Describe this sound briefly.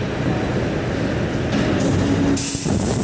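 Hand-held plasma cutting torch cutting through a metal plate. After a few short bursts and knocks.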